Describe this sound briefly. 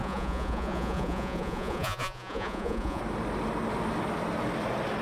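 Heavy trucks driving past with their diesel engines running, and air horns sounding over them.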